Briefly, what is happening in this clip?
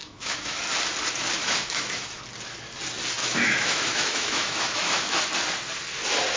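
Statue packaging being handled and pulled apart: a dense run of crinkling and rustling.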